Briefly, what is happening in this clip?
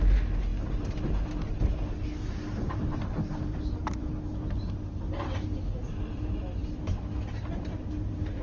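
Passenger train running through a station yard, heard from inside the carriage: a steady low rumble with a faint steady hum and scattered clicks and knocks from the wheels on the track.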